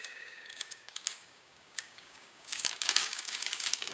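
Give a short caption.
Plastic sleeve of an MRE flameless ration heater being handled and torn open by hand, crinkling.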